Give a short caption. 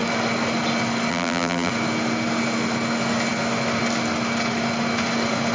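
Wood-recycling machinery running steadily: a material handler's engine and hydraulics working its grab alongside a running wood shredder, a steady mechanical hum with a constant low tone.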